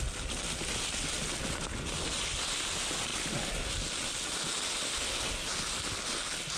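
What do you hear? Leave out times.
Mountain bike tyres rolling over a trail thickly covered in dry fallen leaves, a steady rustling crackle, with wind buffeting the microphone and scattered knocks as the bike rides over bumps.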